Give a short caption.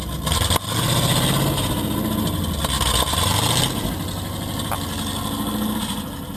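Chevy Blazer mud truck's 350 small-block V8 revving up and dropping back again and again as it climbs a rutted dirt hill under load.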